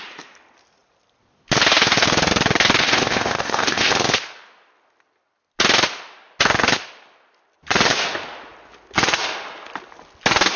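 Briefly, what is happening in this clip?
Suppressed full-auto M16-type rifle, a Lage MAX-11/15 upper with a Tactical Innovations TAC16 suppressor, firing 5.56/.223 in bursts.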